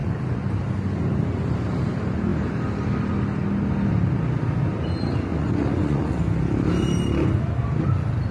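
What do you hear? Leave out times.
Steady low mechanical hum over outdoor background noise, like an engine running.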